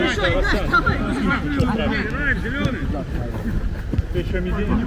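Footballers' voices calling and shouting across a grass pitch during a passing drill, with a few sharp thuds of a football being kicked, one near the start, one a little before halfway and one near the end.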